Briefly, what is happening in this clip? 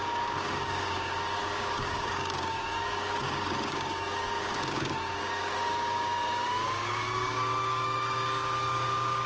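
Aldi benchtop wood-turning lathe running.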